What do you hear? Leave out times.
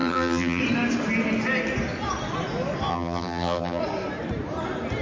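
A basketball bouncing on a hardwood gym floor during play, heard in the echo of a large gym.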